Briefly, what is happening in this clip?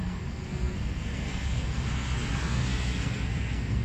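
Steady low rumble of distant road traffic.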